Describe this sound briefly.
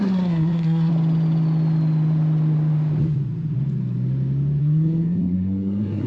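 Nissan Skyline R34 GT-R's turbocharged RB26 straight-six heard from inside the cabin, pulling through the gears. The revs climb and drop back sharply several times.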